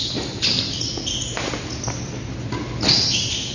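Badminton rally: rackets strike the shuttlecock sharply at the start, about half a second in, and again about three seconds in, echoing in a large sports hall. Short high squeaks of sneakers on the court floor come between the hits.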